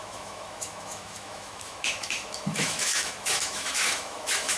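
Hair-cutting scissors snipping through dry hair: a quick run of crisp snips, a few a second, starting about two seconds in.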